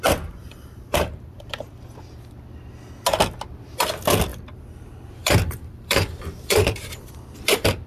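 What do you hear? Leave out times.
Repeated hard axe blows smashing an old appliance.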